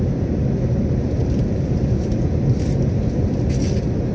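Steady low rumble of airliner cabin noise inside an Airbus A380 in flight: engine and airflow noise heard from a seat in the cabin.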